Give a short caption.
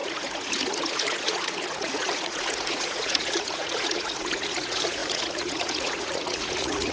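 River current flowing steadily, a continuous rush of moving water.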